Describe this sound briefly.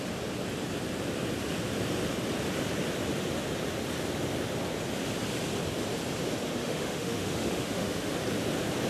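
Ocean surf washing onto a beach.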